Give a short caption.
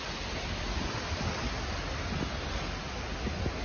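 Deep, steady rush of the Horseshoe Falls and the churning river water below it, with wind buffeting the microphone.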